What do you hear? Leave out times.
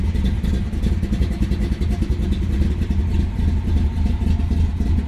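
1967 Chevelle SS's 496 cubic-inch big-block V8 idling steadily, a deep, rapid, even pulsing with no revving.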